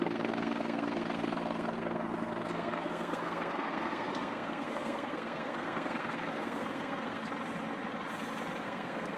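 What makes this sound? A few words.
engine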